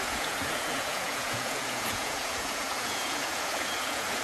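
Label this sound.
creek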